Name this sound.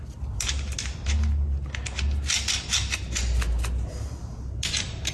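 metal parts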